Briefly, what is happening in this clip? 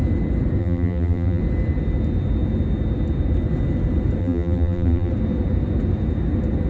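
Airbus A321 cabin noise from a window seat on final approach: a steady low rush of airflow and jet-engine noise, with a faint steady whine above it.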